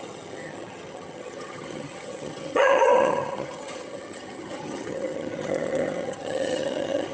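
A stray puppy barks once, a short sharp bark about three seconds in.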